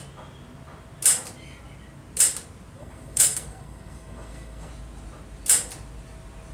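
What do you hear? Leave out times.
Royal manual typewriter being test-typed with one finger after restoration. Each key sends its typebar against the platen with a sharp clack. The strikes come slow and irregular.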